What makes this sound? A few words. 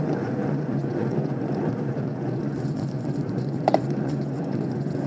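wind noise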